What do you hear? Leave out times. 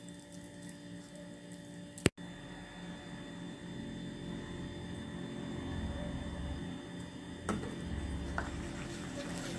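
Metal spoon stirring thick powdered-sugar icing in a small ceramic bowl.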